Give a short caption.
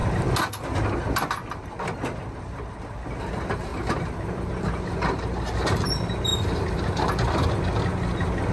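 Vintage Ruston-Bucyrus 10-RB cable-operated backhoe working: its engine runs steadily, with occasional sharp clanks and knocks as it digs.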